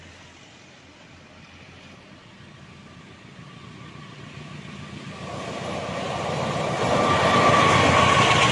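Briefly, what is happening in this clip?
Passenger train hauled by a CC203 diesel locomotive crossing a steel girder railway bridge.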